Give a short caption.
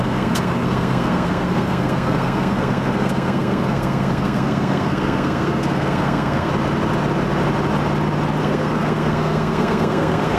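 1970 Ford F-250 Highboy pickup's engine heard from inside the cab, rising in pitch as the truck picks up speed.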